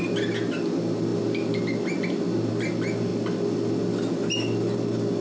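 Canary nestlings giving thin, short, high cheeps in quick scattered runs, one louder cheep about two-thirds of the way through, over a steady low hum.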